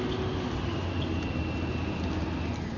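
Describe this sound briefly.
A vehicle engine running out of sight, with a low rumble and a whine that climbs slowly, holds.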